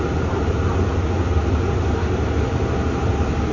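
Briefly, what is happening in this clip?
GE diesel-electric locomotive No. 4005 running past on the adjacent track.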